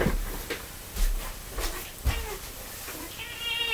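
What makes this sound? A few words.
cat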